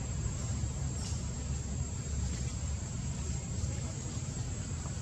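Forest ambience: a steady high-pitched insect drone, with a low rumble underneath and a few faint clicks.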